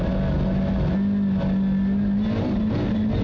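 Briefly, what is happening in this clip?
Rally car engine heard from inside the cabin, running hard under load, loud throughout. The engine note rises and drops several times as the throttle and revs change.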